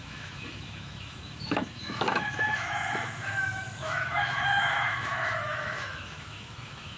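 Two sharp clicks of a metal fork against a steel tray about one and a half seconds in, followed by a rooster crowing once in the background, a single call lasting about four seconds.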